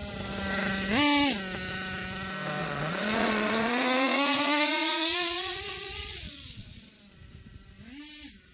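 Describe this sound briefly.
Kyosho KE25 nitro engine in an RC truggy on a break-in run: it idles.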